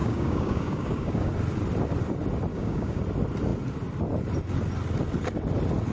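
Wind rushing over the microphone of a motorcycle riding at low speed, over the steady low sound of the bike's engine and tyres on the road.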